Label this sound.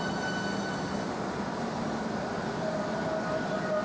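electric train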